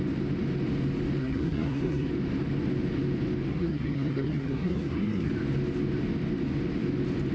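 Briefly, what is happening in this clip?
Steady low cabin drone inside a Boeing 787-8 airliner taxiing, its engines at taxi power, heard through the cabin wall.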